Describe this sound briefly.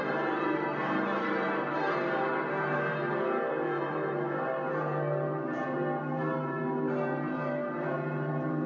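Several church bells of Giotto's Campanile, the bell tower of Florence Cathedral, ringing together in a loud, continuous peal of overlapping strokes that keeps going without a break.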